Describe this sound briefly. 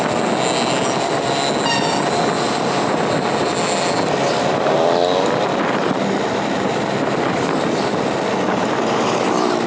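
Steady running noise of a vehicle travelling on a road: engine and tyre noise without a break, with a faint whine that wavers in pitch.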